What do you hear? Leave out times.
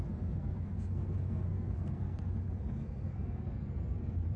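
Steady low drone of a Volvo multi-axle coach at cruising speed, engine and road noise heard inside the cab.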